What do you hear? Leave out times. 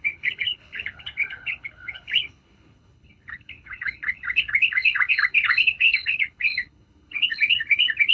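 Yellow-vented bulbul singing.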